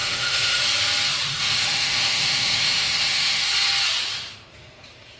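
Cordless drill running against the ceiling, a steady whine with a gritty hiss that dips briefly and stops about four seconds in.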